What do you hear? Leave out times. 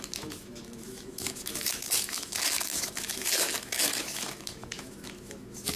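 Plastic trading-card pack wrappers crinkling and tearing as they are ripped open by hand, one pack after another.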